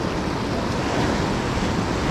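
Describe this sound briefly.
Sea surf washing steadily along the shore, with wind buffeting the microphone.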